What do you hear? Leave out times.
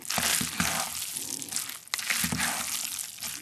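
Chopsticks mixing naengmyeon noodles through a thick spicy sauce in a bowl.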